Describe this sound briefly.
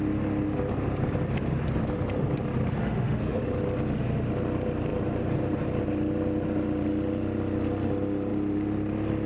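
ATV engine running at a steady cruising speed along a rough dirt trail, heard from on board, with a rushing noise beneath the engine note.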